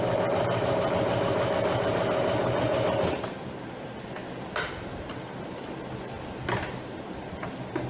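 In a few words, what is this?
sewing machine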